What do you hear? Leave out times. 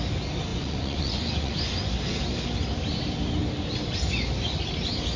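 Birds chirping in many short, quick notes over a faint, steady low rumble.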